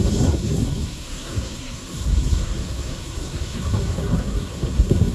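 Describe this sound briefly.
Low, uneven rumble of wind and handling noise on a phone microphone as it is carried up steel stairs.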